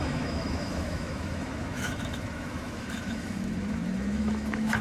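Street traffic: a steady low rumble of vehicles. About four seconds in, an engine hum rises a little in pitch and holds, and a single sharp click sounds near the end.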